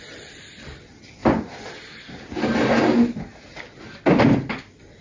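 Knocks and bumps of household objects and furniture being handled while tidying a room: one sharp knock about a second in, a rougher stretch of handling noise around two and a half seconds in, and a louder cluster of knocks a little later.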